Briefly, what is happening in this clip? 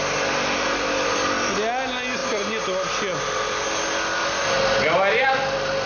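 Electric bench grinder running with a steady hum while a bolt is held to the grinding wheel to grind it down. There are two spells of grinding.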